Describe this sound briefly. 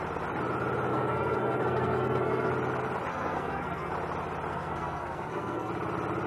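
Victory Cross Roads motorcycle's V-twin engine running under way at road speed, with a steady rush of wind and road noise.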